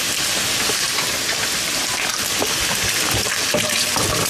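Chopped bacon sizzling in a nonstick skillet as a wooden spatula stirs it, with short scrapes and light knocks of the spatula against the pan from about two seconds in.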